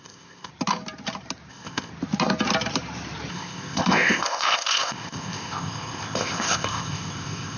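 Metal ladle clinking and scraping against a large aluminium pot as cooked rice is layered over chicken for dum biryani, with the sharpest clatter about three and a half to four and a half seconds in.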